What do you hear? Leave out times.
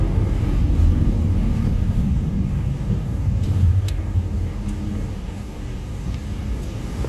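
Car interior road noise while driving: a steady low rumble of tyres and engine.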